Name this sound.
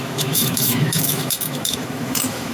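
ratchet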